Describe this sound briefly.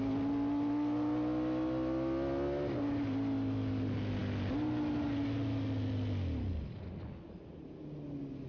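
Ducati Panigale V4 engine through an Akrapovic exhaust: it winds down from speed and settles into a steady low rumble.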